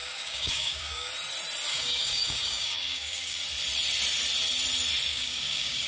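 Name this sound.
angle grinder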